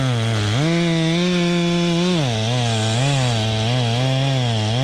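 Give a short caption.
Stihl two-stroke chainsaw running at high revs, its engine speed rising and falling as it cuts wood.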